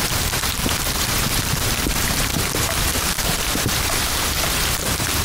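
Light rain pattering, small drops ticking irregularly, with a couple of louder drops about one and a half and three and a half seconds in, over a low steady rumble.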